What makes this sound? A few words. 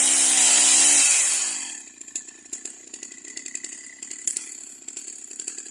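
chainsaw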